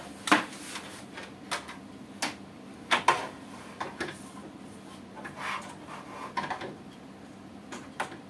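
Light plastic clicks and taps at irregular intervals, a dozen or so, as an aquarium LED lamp bar is fitted into the plastic lid of an Aquael Leddy 60 tank.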